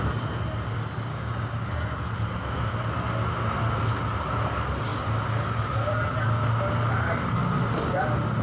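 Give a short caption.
Steady background rumble and low hum of room ambience.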